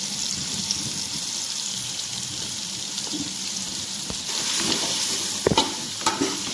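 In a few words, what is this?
frying food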